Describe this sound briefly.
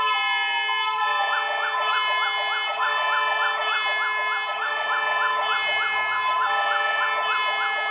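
Fire-engine sirens sounding together: a steady alternating two-tone hi-lo runs throughout, joined by a fast yelp for stretches.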